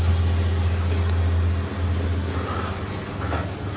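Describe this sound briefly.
Schindler elevator car travelling between floors, heard from inside the car.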